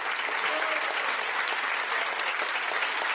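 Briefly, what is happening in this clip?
Large audience applauding steadily, dense clapping.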